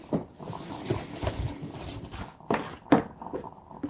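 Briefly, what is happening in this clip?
Tarot cards being gathered up off a wooden table and shuffled.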